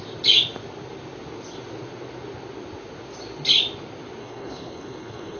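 Budgerigar chirping: two short, loud, high chirps about three seconds apart, with a few faint chirps between them.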